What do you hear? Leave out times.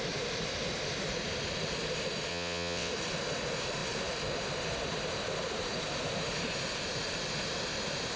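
Dustless blasting nozzle running continuously: a loud, steady rush of compressed air and water carrying crushed glass abrasive, striking a brick wall to strip hard cement-backed paint.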